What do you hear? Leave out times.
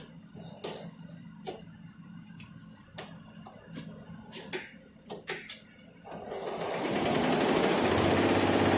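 Multi-head Lejia high-speed computerized embroidery machine stitching, a fast, steady mechanical clatter of many needle heads.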